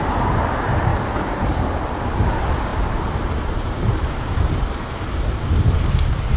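Steady rumbling background noise, with gusts of wind buffeting the microphone that swell and fade several times.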